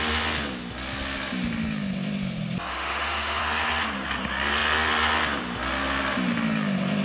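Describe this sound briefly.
Off-road go-kart with a Kawasaki Ninja 650 parallel-twin motorcycle engine, revving up and down over and over as it is driven.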